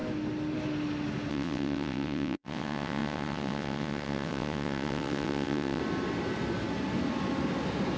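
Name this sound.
truck engine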